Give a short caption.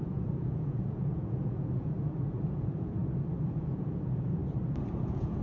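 Steady cabin noise of an Airbus A330-900neo in flight: an even, low rumble of airflow and engines.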